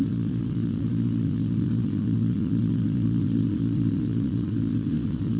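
Steady low hum with an even hiss from the soundtrack of an old film, with no clear impacts.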